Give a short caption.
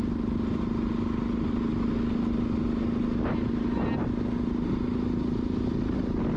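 Motorcycle engine running at a steady, even pitch while riding, over a continuous low rumble.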